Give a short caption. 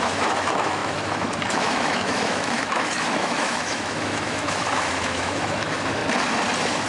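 Komatsu hydraulic excavator's engine running steadily under load as its bucket tears apart a house's wooden wall, with repeated crashes and cracking of splintering wood and falling debris.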